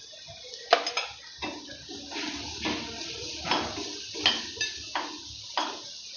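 Metal spoon clinking and scraping against a small metal kadhai as fennel seeds and coarse-ground coriander are stirred into a little hot oil. The clinks are short and irregular, about one every half second to a second.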